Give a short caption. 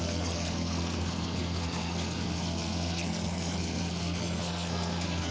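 Tractor-powered peanut thresher running steadily.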